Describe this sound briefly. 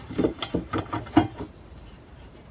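A plastic recessed handle dish being pushed and worked into the cutout in the side of a speaker cabinet: scattered light knocks and clicks.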